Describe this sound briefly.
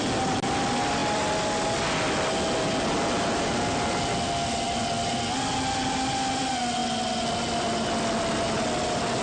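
GEPRC Cinequeen cinewhoop FPV quadcopter's brushless motors and ducted propellers, recorded from the camera on board: a loud, steady buzzing whine over a hiss of rushing air.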